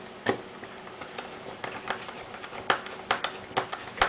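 Small screwdriver driving a screw into the lid of a plastic project box: scattered sharp clicks and taps of metal on plastic, most of them bunched in the second half.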